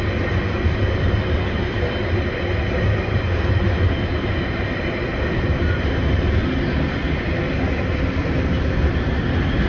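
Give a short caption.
Container wagons of a TasRail freight train rolling past: a steady rumble of steel wheels on rail.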